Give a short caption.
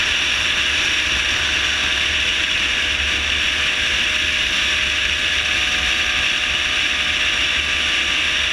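Motorcycle at highway speed: steady, loud wind rush buffeting the camera microphone, with a faint steady engine note underneath.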